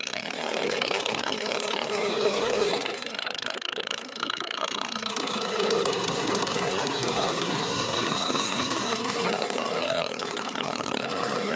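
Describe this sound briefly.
Minibikes' small engines running as the group rides, the pitch rising and falling as the riders open and close the throttle.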